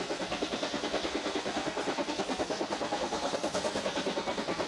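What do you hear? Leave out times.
BR Standard 9F 2-10-0 steam locomotive under way, its exhaust beats coming fast and close together. The sound grows steadily louder from faint to loud as the engine approaches and draws level.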